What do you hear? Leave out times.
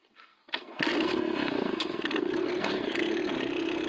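Dirt bike engine running under way.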